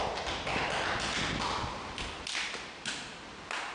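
A run of irregular taps and thumps, more than a dozen in four seconds, with a sharper click near the end.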